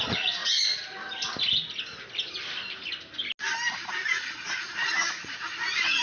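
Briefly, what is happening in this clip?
Caged birds in an aviary calling and chattering all at once, with loud squawks among the calls.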